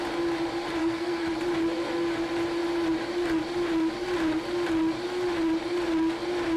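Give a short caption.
High-speed countertop blender blending a sauce.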